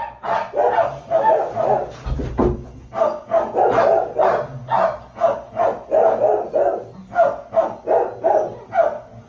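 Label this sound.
dog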